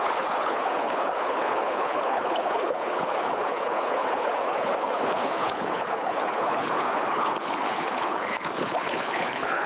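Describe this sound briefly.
Steady rush of a fast, shallow river running over stones in a riffle.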